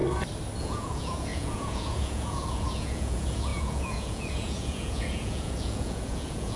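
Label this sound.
food processor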